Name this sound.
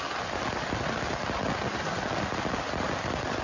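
rain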